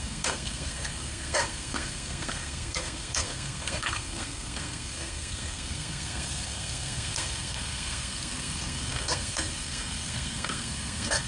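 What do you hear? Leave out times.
Food cooking in a pan or pot.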